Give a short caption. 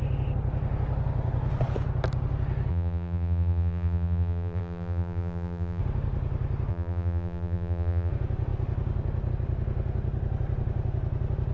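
A 2018 Yamaha MT-07's 689 cc parallel-twin engine, fitted with an Akrapovic titanium exhaust, running steadily at an even idle with no revving, heard close through a helmet microphone.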